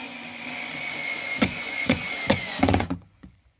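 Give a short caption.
Cordless drill-driver driving screws through a pine shelf board into the OSB wall, in two long runs with a short break between them. The motor whine wavers and sags in pitch as the screws bite.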